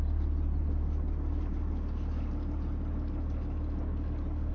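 Trawler's inboard diesel engine idling with a low, steady drone.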